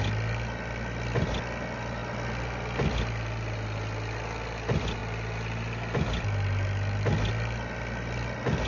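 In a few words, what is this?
tractor engine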